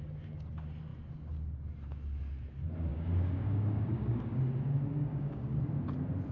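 A motor vehicle's engine running on the street, a low rumble that grows louder from about halfway through.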